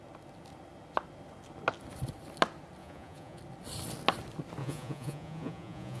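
Close handling noise: four or five sharp clicks and taps about a second apart, with a short rustle just before the last one, then a low hum near the end.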